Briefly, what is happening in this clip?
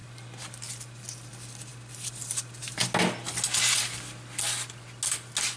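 Hands handling a Kiev-6C medium-format SLR camera body and its accessories.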